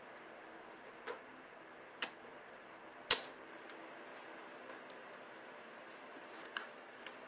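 Eating ice cream: a handful of light, irregular clicks and taps, one louder than the rest about a third of the way in, over a faint steady hum.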